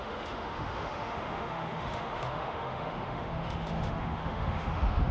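Jet noise from an approaching Airbus A330neo's Rolls-Royce Trent 7000 turbofans on a low, gear-down pass: a steady rushing rumble that grows louder about four and a half seconds in.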